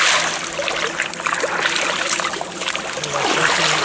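Water splashing and sloshing as men wade and grope with their hands in shallow, muddy water, with a louder splash right at the start.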